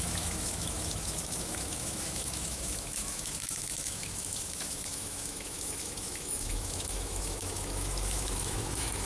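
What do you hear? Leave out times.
Steady trickling of water from a garden pond, under a patchy low rumble, with a few sharp clicks.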